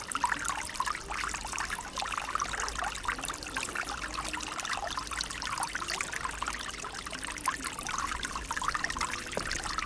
Skwer H. C. Hoovera, Krakowskie Przedmieście, Warszawa, Pologne - Fontanna Skwer Herbeta C. Hoovera
Fontanna Skwer Herbeta C. Hoovera
Warsaw, Poland, 14 August, ~15:00